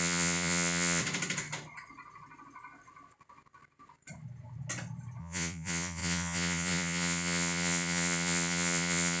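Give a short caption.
Sharp top-load automatic washing machine spinning with a loud clattering, its loose, wobbly tub banging as it turns, the sign of a defective tub assembly.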